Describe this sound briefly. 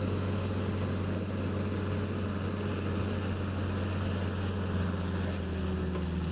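John Deere 7800 tractor's six-cylinder turbo diesel running steadily under load while pulling a Lemken Smaragd 9 stubble cultivator.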